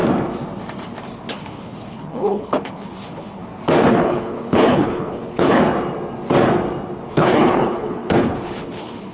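A series of sharp hits, each ringing out briefly: one near the start, a few faint ones, then six strong ones evenly spaced a little under a second apart, before the sound cuts off.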